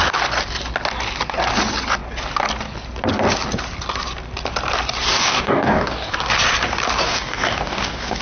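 Paper French-fry cartons and paper bags rustling and crinkling under hands as two people speed-eat fries, with chewing. Irregular rustles and sharp clicks, loudest a little after halfway.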